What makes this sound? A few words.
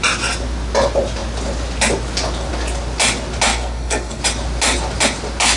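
spoon stirring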